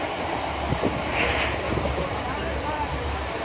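Moving passenger train heard from inside the carriage: a steady low rumble and wind rush through the open window, with a few faint knocks and some faint voices.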